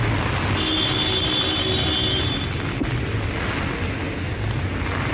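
Heavy rain falling steadily on a waterlogged grass field. A steady tone sounds for about two seconds near the start, and a single sharp click comes about three seconds in.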